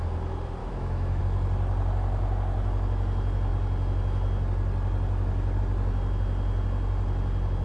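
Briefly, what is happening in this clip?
Robin DR400's four-cylinder piston engine running at low power as the aircraft taxis after landing: a steady low drone.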